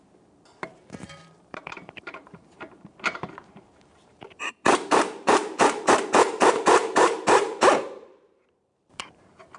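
Ratchet with an 18 mm socket spinning a nut off the lower shock-mount bolt: a run of rapid, even clicking pulses, about four to five a second, for about three seconds, then it stops suddenly. Lighter metal clicks and knocks of the tools being fitted come before it.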